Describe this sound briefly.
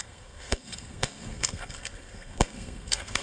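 Shotgun shots during a goose hunt.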